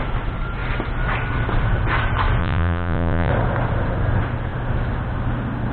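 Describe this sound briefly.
Hydraulic scissor lift lowering a car.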